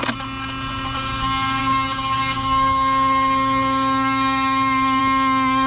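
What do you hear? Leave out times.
Hand-held cordless power saw running steadily with an even motor whine as its blade cuts into a small tree branch.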